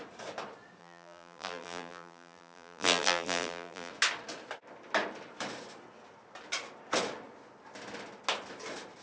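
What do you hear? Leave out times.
Tin snips cutting through thin aluminum shed siding: a long run of sharp, irregular snips and crunches of the sheet metal in uneven bursts with short pauses between.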